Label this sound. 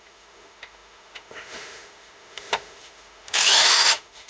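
power tool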